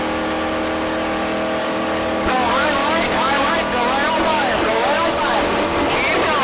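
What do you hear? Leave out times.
V8 stock car engine heard from inside the cabin, running hard at a steady pitch as the car laps the oval.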